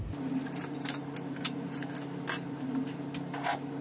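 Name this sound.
metal parts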